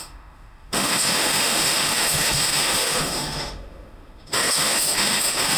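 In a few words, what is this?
tractor engine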